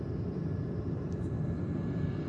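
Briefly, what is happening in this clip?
Steady cabin noise of an airliner in flight, heard through the cabin.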